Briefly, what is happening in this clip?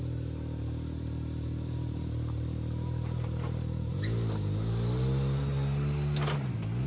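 Can-Am Maverick X3's turbocharged three-cylinder engine running at idle.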